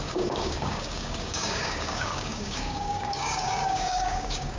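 Slotted metal spatula stirring yogurt into a thick chicken curry in a pan, with scrapes and a couple of sharp clicks against the pan over a soft frying sizzle.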